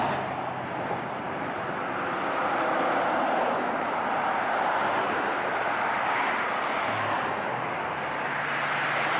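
Road traffic passing close by on a busy road, a pickup truck and a car going past, with the 2008 Spartan/Crimson fire engine approaching. The noise is loud and fairly even throughout.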